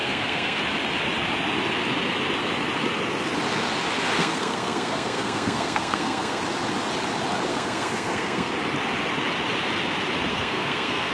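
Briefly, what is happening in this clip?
Steady rush of a river in flood, its fast, muddy current running high.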